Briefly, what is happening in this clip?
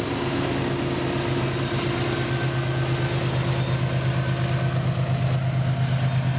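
Diesel freight locomotive engines running with a steady, unbroken drone.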